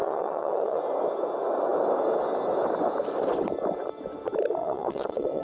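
Rushing river rapids heard from a camera riding the current at water level, a muffled, gurgling rush of whitewater. In the second half come irregular splashes and knocks.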